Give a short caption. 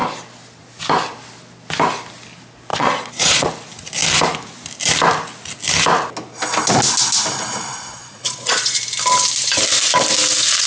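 A chef's knife slicing button mushrooms on a thick wooden cutting board.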